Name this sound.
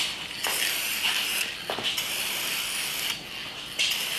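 spray can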